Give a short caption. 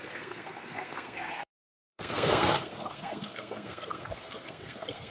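Shallow stream water running and splashing as it pours over stones and a woven reed fish-trap mat.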